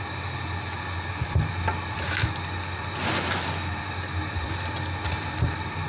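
Papery onion skin rustling and crackling as an onion is peeled by hand, with a few light knocks of the onion and hands on a wooden cutting board and a short rustle about three seconds in. A steady low hum and hiss runs underneath.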